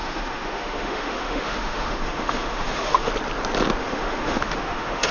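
Trout stream running: a steady, even rush of flowing water, with a brief faint sound near the end.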